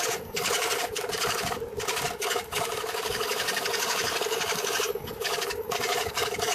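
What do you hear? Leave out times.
Homemade electric wood lathe running with a steady hum while a turning tool cuts the spinning wooden blank, throwing shavings.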